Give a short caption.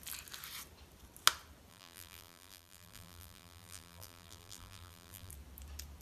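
A metal spoon scooping hummus out of a plastic tub and scraping it into a square ceramic bowl: soft scrapes with a few sharp clicks as the spoon knocks the bowl and the tub.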